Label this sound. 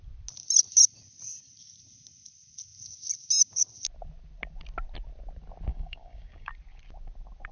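dog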